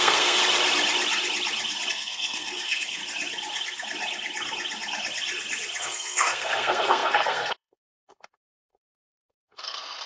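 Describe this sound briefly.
A twist drill cutting into a steel line boring bar in a milling machine spindle, drilling holes for set screws.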